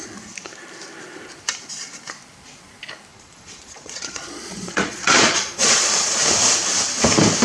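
Printed circuit boards being handled and set down on a wooden table: a few light clicks, then a sharp clatter about five seconds in. A steady hiss follows.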